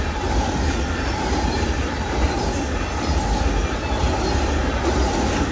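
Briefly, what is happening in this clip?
Amtrak Auto Train autorack cars rolling past: a steady rumble of steel wheels on rail, with a thin, steady squeal from the wheels and light clicking.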